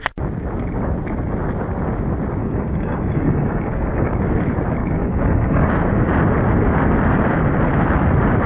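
Loud wind buffeting on a bike-mounted camera's microphone, mixed with tyre rumble as the bike rides fast down a gravel and dirt track. It starts with a sharp click about half a second in and cuts off suddenly near the end.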